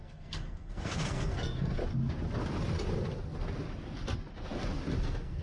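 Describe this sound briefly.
Rummaging through dumpster trash: irregular rustling and crinkling of paper, cardboard and plastic bags, with scattered knocks as things are shifted.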